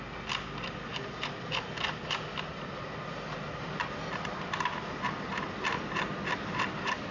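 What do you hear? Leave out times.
Quick, irregular metallic clinks of a 10 mm socket and extension as ignition-coil bolts are threaded in by hand.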